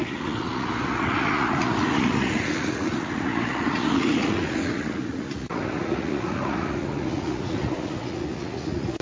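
Steady outdoor rumble of traffic-type noise, swelling and fading over the first half; the sound breaks off briefly twice, near the middle and near the end.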